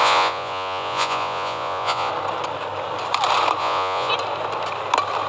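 Badminton rackets striking a shuttlecock during a rally: about five sharp cracks spaced roughly a second apart, over steady arena ambience.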